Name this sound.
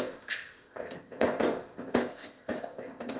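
spoon and pot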